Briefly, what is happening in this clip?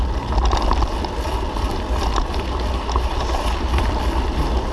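Mountain bike riding over a gravel forest track, heard from a camera mounted on the handlebars: steady tyre noise on gravel with small rattles and clicks from the bike, under a heavy low rumble of wind on the microphone.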